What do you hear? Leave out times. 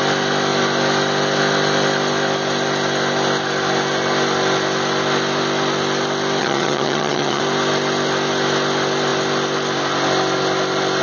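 A 50cc ATV engine is held at full revs against the rev limiter while its chained-down rear tires spin in a burnout on wet ground.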